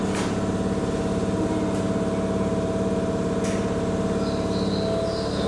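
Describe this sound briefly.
Stationary Keihan 2600-series electric train's underfloor equipment humming steadily with several held tones.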